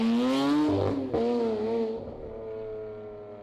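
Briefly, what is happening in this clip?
Lamborghini Aventador LP700-4's V12 on an EH Exhaust full system accelerating hard.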